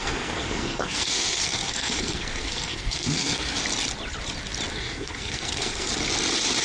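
A plastic bag rustling and crinkling as it is handled, in a few short spells with the loudest near the end, and one small click about half a second in.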